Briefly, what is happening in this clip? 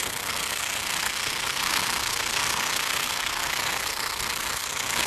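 Hand-held propane torch with a long wand burning open, a loud steady rushing of flame as it is swept over wooden boards to char them.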